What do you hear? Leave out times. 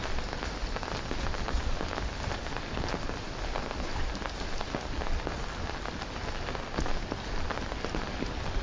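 Heavy rain falling steadily, a dense hiss full of sharp close drop and drip hits.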